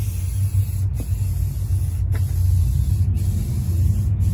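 Aerosol spray-paint can hissing steadily as paint is sprayed onto a car's body panel, over a steady low rumble.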